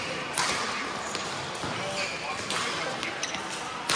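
Badminton rally: sharp racket hits on the shuttlecock every second or so, with short shoe squeaks on the court floor. The strongest hit comes right at the end, as a jump smash.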